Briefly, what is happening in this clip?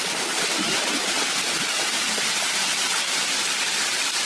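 Fountain jet spraying into a shallow wading pool: a steady hiss of falling water, with a few faint small splashes.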